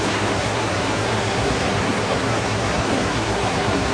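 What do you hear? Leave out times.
Swollen hill river in flood, a loud steady rush of fast churning floodwater.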